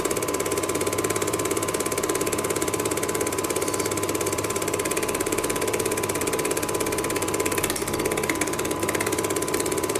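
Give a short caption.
Home-movie film projector running, its mechanism giving a steady clatter and whirr with a constant whine.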